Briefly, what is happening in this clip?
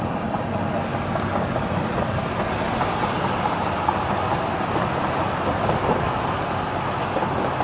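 A pack of motorcycles and highway traffic heard from a moving vehicle: a steady rush of engine, tyre and wind noise.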